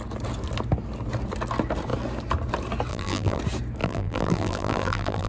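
Irregular light clicks, taps and rustling of boxes and plastic parts being handled, over a steady low hum.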